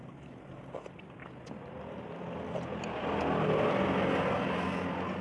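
A motor vehicle passing on the road, its noise growing to a peak about three and a half seconds in and then fading, over a steady traffic hum. A few light clicks of a spoon and fork against a bowl.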